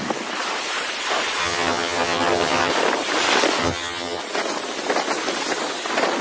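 Rough sea breaking over rocks and against a stone seawall: a continuous hissing wash of churning surf and foam, with little low rumble.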